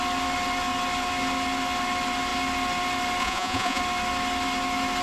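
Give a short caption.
Ingersoll Rand SSR-EPE50 50 hp rotary screw air compressor running, a loud, even hum with a steady whine over it.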